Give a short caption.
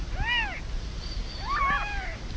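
Newborn kitten mewing.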